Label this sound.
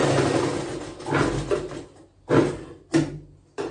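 sewing machine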